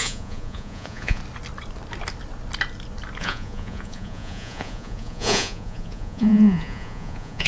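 Mouth sounds of eating steamed mussels: chewing and smacking, with scattered clicks of mussel shells and a longer slurp a little before five and a half seconds in. A short low hum of a voice follows near seven seconds.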